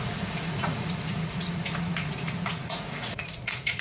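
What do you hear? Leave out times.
Okra pieces sizzling and crackling in hot oil in a steel kadai while a wire spider strainer and slotted spoon scoop them out, with metal clinks against the steel pan and bowl.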